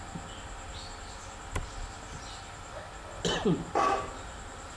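A man coughs twice, about half a second apart, a little over three seconds in. Before that comes a single sharp click, over a steady faint hiss.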